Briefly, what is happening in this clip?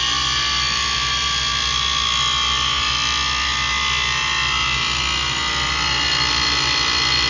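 Refrigeration condensing unit running steadily, its compressor humming and condenser fan blowing, with a few constant tones over the noise. It runs with its failed low-pressure switch bypassed, which shows the switch was what kept it off.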